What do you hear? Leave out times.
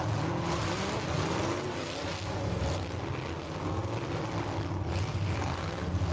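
Several demolition derby cars' engines running loud together, revving up and down as the cars push and ram one another.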